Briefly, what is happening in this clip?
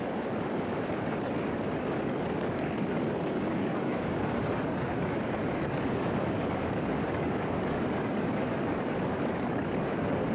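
Steady wind noise buffeting a handheld camera's microphone in the airflow of a tandem parachute descent under an open canopy.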